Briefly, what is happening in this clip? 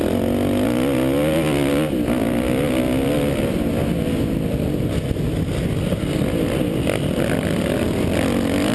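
Yamaha motocross bike's engine heard from the rider's helmet, revving hard and backing off again and again as the rider works the throttle and gears round the track.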